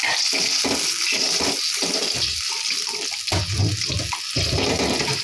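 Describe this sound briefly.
Hot oil in a wok sizzling as water is added.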